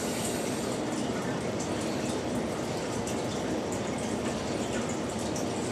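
Steady background noise: a low hum under an even hiss, with a few faint light ticks.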